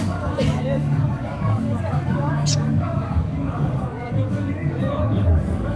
Na feira, um homem pede para seu pássaro cantar.
In the free market, a man asks for your bird to sing.